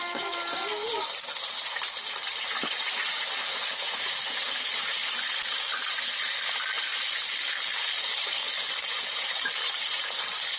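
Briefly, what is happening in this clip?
Whole fish frying in hot oil in a steel wok, sizzling steadily and growing a little louder.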